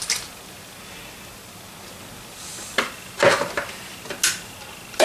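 A few light knocks and clatters of plastic kitchenware being handled: a short one near the start, then a scattered group in the second half, the loudest about three seconds in.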